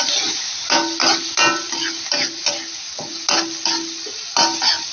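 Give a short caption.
Spatula scraping and knocking against a wok in quick, irregular stirring strokes while chili spice paste and shallots sizzle in hot oil.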